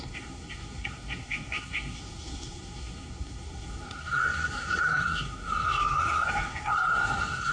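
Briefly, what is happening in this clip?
Birds calling in a forest: a quick run of chirps.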